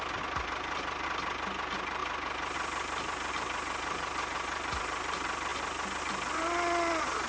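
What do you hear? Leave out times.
The miniature tractor's engine-like motor sound, running steadily.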